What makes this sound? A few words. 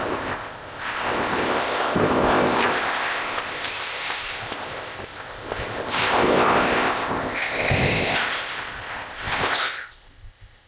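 ocean waves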